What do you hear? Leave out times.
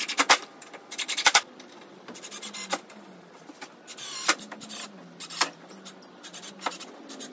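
Cordless drill-driving screws into a pine slat rail in many short bursts.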